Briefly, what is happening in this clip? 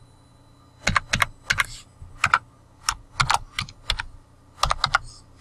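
Typing on a computer keyboard: quick runs of keystroke clicks separated by short pauses.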